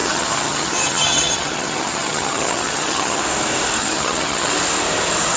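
Steady roadside traffic noise from passing vehicles, with a brief faint high-pitched tone about a second in.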